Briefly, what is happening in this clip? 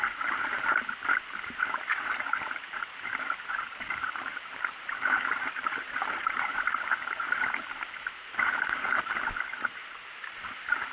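Water gurgling and splashing against an inflatable stand-up paddleboard being paddled along a river: a faint, steady, fluttering wash of small splashes.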